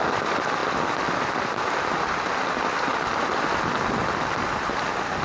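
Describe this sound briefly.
Heavy rain falling on a military poncho rigged as a tarp overhead: a steady hiss of rain with many individual drop hits.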